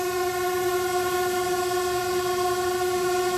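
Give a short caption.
Locomotive horn held in one long steady blast, heard from inside the cab, warning an animal off the track.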